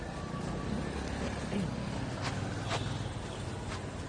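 City road traffic: cars passing, a steady low rumble, with a few sharp clicks about halfway through and near the end.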